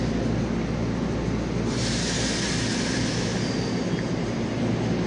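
Twelve-car EMU3000 electric multiple unit pulling out of the station and rolling past, with a steady low rumble of wheels and running gear. A burst of hissing starts about one and a half seconds in and fades over the next two seconds.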